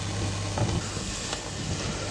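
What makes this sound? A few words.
frying onions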